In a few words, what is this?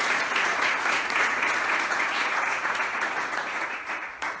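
audience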